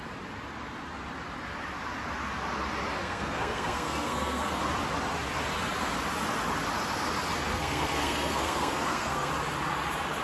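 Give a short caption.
Road traffic.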